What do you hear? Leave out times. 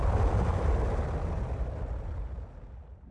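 Rocket launch roar.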